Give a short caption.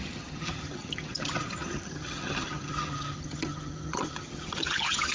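Shallow water sloshing as someone wades and lifts a plastic milk-jug crawfish trap through it.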